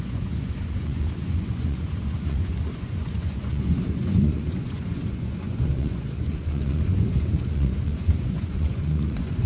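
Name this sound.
thunderstorm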